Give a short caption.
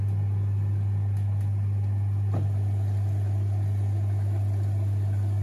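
Beko ECOWMB81445LW washing machine filling with water: a steady low hum over the sound of running water, with the drum at rest.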